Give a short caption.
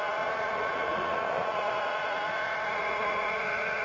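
Underwater polishing machine running on a propeller's hub cone, heard through the water as a steady whine whose pitch wavers.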